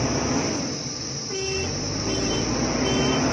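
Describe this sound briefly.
JCB backhoe loader's diesel engine running as the machine manoeuvres.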